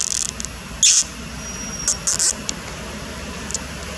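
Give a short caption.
Forest ambience.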